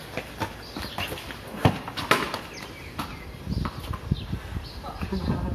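Sharp knocks of a cricket ball striking a bat or tiled paving, one right at the start and another about one and a half seconds in, followed by footsteps on the tiles.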